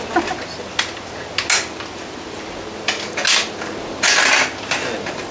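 Hinged aluminium multi-position folding ladder being folded and reset: its joints and rails give a scatter of sharp metallic clicks and clanks, loudest in a quick cluster a little past halfway.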